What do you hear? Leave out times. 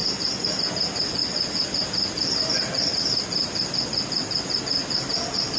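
Male crickets giving their mating call.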